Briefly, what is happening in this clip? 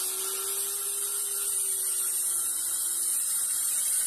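Electric circular saw motor running while cutting plywood.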